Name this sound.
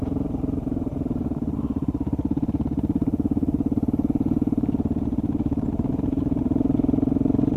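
motorcycle engine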